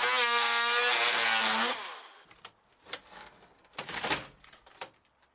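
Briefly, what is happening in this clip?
A handheld power tool's motor running in two stretches with a brief break.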